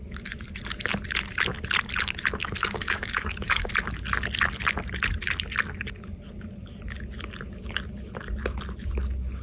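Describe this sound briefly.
Small dog lapping liquid from a ceramic bowl.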